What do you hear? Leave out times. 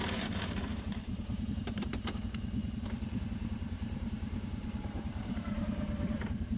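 Kawasaki Brute Force 650i ATV's V-twin engine running while plowing snow, its note rising and falling with the throttle.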